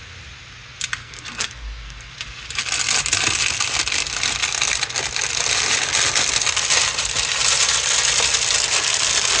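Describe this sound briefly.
Sheet of white tissue paper being peeled slowly off a tacky, paint-inked gel printing plate, crackling and crinkling as it comes away.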